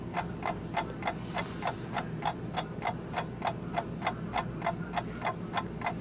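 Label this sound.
ticking clock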